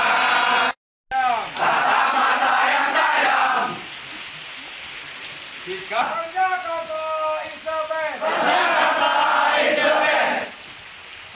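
A large group of trainees shouting a chant together in unison, loud and massed, with a brief break in the sound near the start. In the middle a single voice calls out alone, and then the group chants in unison again.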